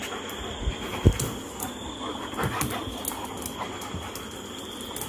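Dog making soft, short whimpering and yipping sounds, with one sharp thud about a second in.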